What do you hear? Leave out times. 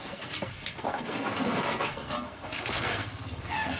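Plastic sacks and bundled junk rustling and knocking as clothes and rubbish are crammed into a large plastic bag by hand.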